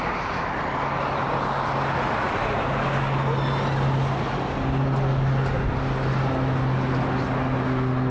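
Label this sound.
jet aircraft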